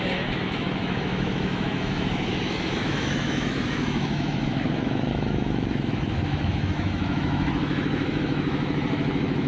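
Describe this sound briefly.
Motor vehicle engines running steadily, with motorcycles passing now and then, their engine pitch sliding up and down.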